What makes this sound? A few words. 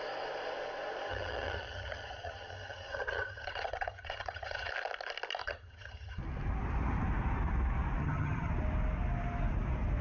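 laptop speaker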